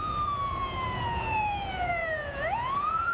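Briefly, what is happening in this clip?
Ambulance siren on a Los Angeles Fire Department paramedic unit.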